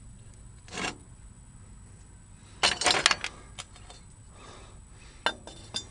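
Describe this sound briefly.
Sharp metallic clinks and rattles of loose head bolts and the finned cylinder head of a Briggs & Stratton twin engine being unbolted and lifted off by hand.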